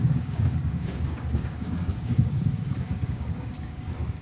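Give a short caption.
Gold ore-processing machinery running: a steady low engine-like rumble from a wet pan mill at work, its heavy grinding wheels turning through ore slurry.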